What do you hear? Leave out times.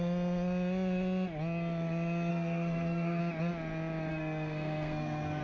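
Go-Ped scooter's small two-stroke engine pulling away.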